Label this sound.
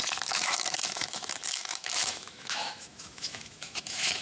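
booster pack wrapper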